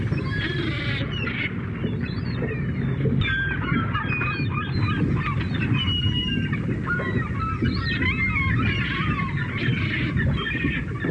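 Many birds calling at once: a dense chorus of short, overlapping wavering calls over a low background rumble.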